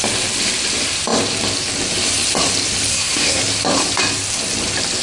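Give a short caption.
Chili, tomato, garlic and shallot sizzling as they stir-fry in oil in a wok.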